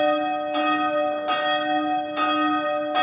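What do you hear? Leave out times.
The four church bells cast by Rüetschi of Aarau in 1888, tuned E-flat, G, B-flat and high E-flat, ringing.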